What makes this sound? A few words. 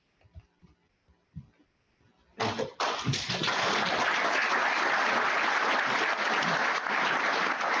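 applause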